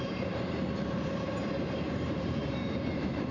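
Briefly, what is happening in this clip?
Double-stack container well cars of a freight train rolling past, a steady rolling rumble of steel wheels on rail with clickety-clack, and a steady ringing tone held over it.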